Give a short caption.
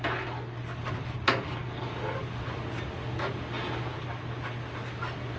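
Metal spatula scraping and clinking against a metal pan as it presses through and cuts soft glass noodles in broth. There are a few sharper clinks of metal on metal, over a steady low hum.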